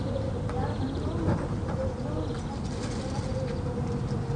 Epicerie du Platane, Niévroz, France - Place ambience, 11am.
cars, bells, door slamming.
Tech Note : Sony PCM-M10 internal microphones.